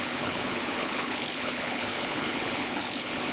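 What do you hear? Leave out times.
Automatic bag-making machine with a Newlong industrial sewing head running steadily: a continuous mechanical clatter of the stitching and feed mechanism.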